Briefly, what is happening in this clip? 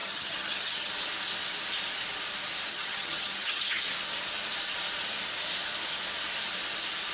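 Shower running: a steady hiss of water spraying.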